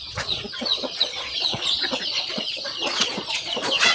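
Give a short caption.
Many domestic chicks peeping at once: a steady chorus of short, high, falling peeps, overlapping.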